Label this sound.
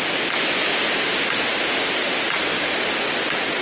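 metronome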